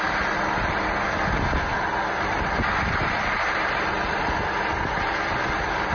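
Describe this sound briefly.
Volvo FMX 8x4 grab lorry's diesel engine running steadily while its loader crane and clamshell grab work, with a few short clunks along the way.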